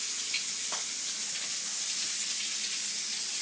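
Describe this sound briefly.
Bacon frying in a pan: a steady sizzle with scattered sharp pops.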